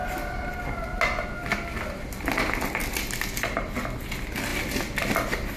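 Dong leaves crinkling and rustling in short, scattered bursts as hands fold them around sticky rice to wrap a bánh chưng.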